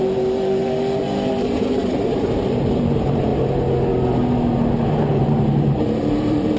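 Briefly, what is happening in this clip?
Race truck's engine at racing speed, heard from inside the cab.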